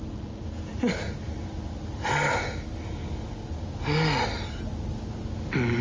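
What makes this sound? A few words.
breathing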